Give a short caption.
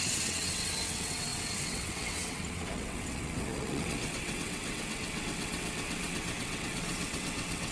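Schelling panel saw running while it cuts a chipboard sheet.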